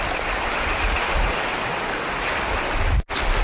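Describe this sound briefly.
Rustling of a nylon tent footprint as it is shaken out and spread on the ground, over a low rumble of wind on the microphone.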